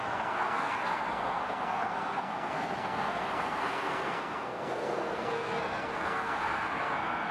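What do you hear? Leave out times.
Steady road traffic passing below: tyre noise from cars and lorries.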